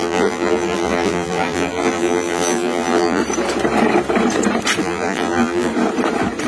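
Small wooden cart with red wheels rattling along a dirt street as a goat pulls it: a continuous clattering with scattered sharp clicks and knocks.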